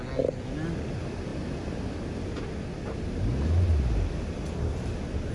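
Car driving on a rough, unpaved gravel road, heard inside the cabin: a steady low rumble of tyres and engine, swelling louder about three and a half seconds in.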